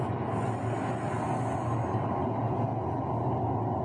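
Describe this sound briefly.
Recorded wind blowing hard: a steady low rushing noise.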